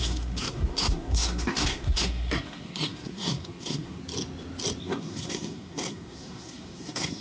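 Kitchen knife slicing open a conger eel along its belly, the blade scraping and clicking against the bones in a run of short, irregular strokes. A low hum underneath stops about two and a half seconds in.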